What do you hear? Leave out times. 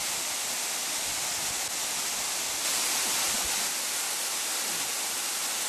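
Waterfall pouring into a rock plunge pool.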